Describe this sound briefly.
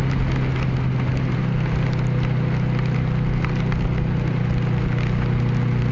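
Honda CBR650F's inline-four engine running steadily at highway cruising speed, with a rush of wind and road noise.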